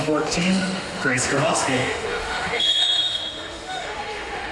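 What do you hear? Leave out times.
A volleyball being struck again and again during a rally in an echoing gymnasium.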